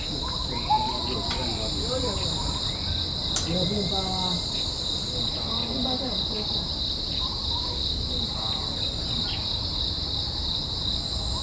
金龍山日出平台, 魚池鄉 - birds and Insect sounds
birds and Insect sounds
Zoom H2n MS+XY